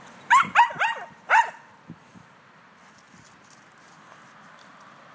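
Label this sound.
dog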